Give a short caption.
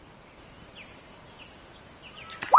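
Male musk duck displaying.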